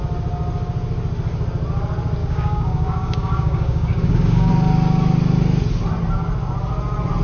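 An engine running with a steady low throbbing, swelling louder about four seconds in and then easing back.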